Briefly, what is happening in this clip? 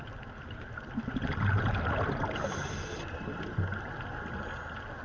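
Scuba diver breathing through a regulator underwater.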